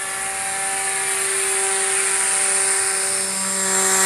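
Small motor and propeller of a radio-controlled model paraglider trike, a steady high-pitched drone that grows louder near the end as it passes low overhead. The owner judges the motor to be running well.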